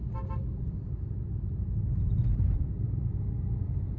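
Steady low rumble of vehicles and road traffic on a busy city road, heard while on the move. A short steady tone sounds about half a second in.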